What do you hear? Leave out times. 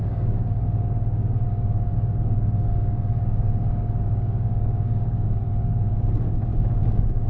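Steady drone of a vehicle driving, heard from inside the vehicle.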